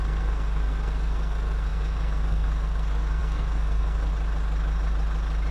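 Dump truck engine idling steadily while its tipper bed is raised to unload soil: an even low rumble.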